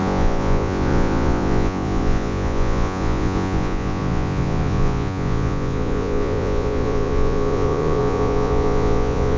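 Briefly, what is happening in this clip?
Suzuki GSX-R1000 inline-four engine heard from the bike at highway speed over heavy wind rush.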